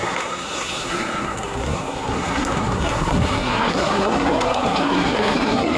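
Mountain bike rolling down a dirt trail: tyre rumble and rattle with wind rushing over the microphone, getting louder as the bike picks up speed.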